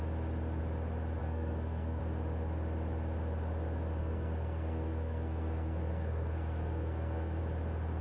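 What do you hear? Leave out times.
Cessna 172's single piston engine and propeller running at a steady speed: a loud, even low drone.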